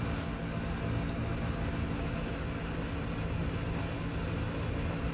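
Steady low hum of background machinery, even and unchanging, with no clicks or knocks.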